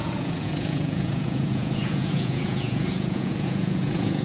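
A motor engine running steadily nearby, a low drone that grows slightly louder toward the end.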